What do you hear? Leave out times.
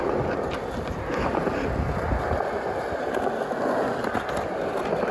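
Skateboard wheels rolling steadily on smooth concrete, broken by several sharp clacks as the board and trucks strike the ground and a ledge during tricks.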